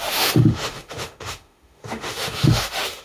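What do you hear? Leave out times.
Shoe brush scrubbing the tongue of a Nike Air Jordan 1 Low sneaker with foamy cleaning solution: quick, steady rubbing strokes in three spells separated by two brief pauses.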